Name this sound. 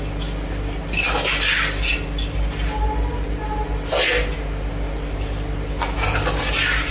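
spoon in bowl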